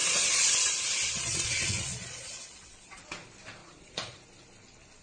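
Water pouring into a steel degchi (cooking pot), a steady rush that tails off about two seconds in, followed by a few faint clicks.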